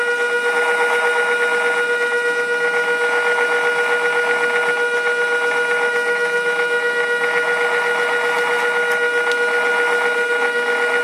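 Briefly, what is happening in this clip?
Electric pottery wheel's motor whining steadily as it spins.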